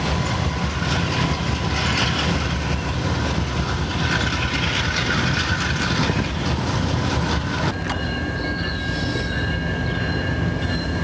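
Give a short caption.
BNSF diesel locomotives running by at low speed, a steady engine and rail rumble.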